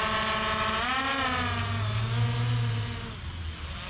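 DJI Mavic Air 2 quadcopter's propellers whining in flight: a steady, many-toned buzz that rises in pitch about a second in, settles back, and grows fainter near the end.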